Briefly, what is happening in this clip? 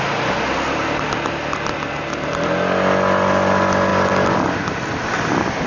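Busy city street traffic: cars, vans and buses running and passing at a junction.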